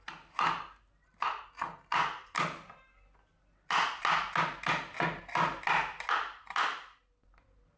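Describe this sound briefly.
Chef's knife chopping shallots, garlic and red chillies on a plastic cutting board.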